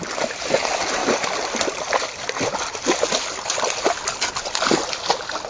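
A hooked lenok (Siberian trout) thrashing at the water's surface: a quick run of sharp splashes that die down near the end.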